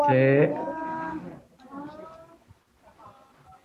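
A person's drawn-out voice, such as a hum or a stretched-out syllable, lasting about a second and a half, heard through an online-call connection. Fainter voice sounds follow, then near quiet.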